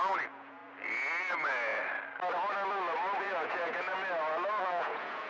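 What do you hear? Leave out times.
Men's voices over a CB radio on channel 28 (27.285 MHz), carried in by distant skip and mixed with static.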